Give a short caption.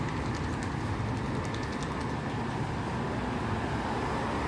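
Road traffic on a city street.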